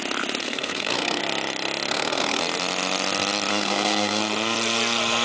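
A radio-controlled Extra 260's 30cc gas engine running at low throttle, then opened up about a second in for the takeoff run: its pitch climbs for a few seconds and then holds steady at full power.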